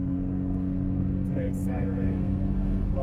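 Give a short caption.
Saab 9-5 Aero's turbocharged 2.3-litre four-cylinder running steadily, heard from inside the cabin on a downhill run.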